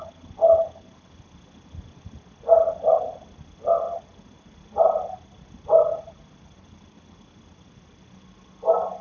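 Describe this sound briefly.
An animal calling in short, sharp calls, singly and in quick pairs, about a dozen with irregular pauses between them.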